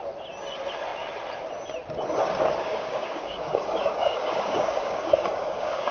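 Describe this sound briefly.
Steady rush of flowing river water, with many short, high bird chirps scattered over it and a couple of louder swells of water sound.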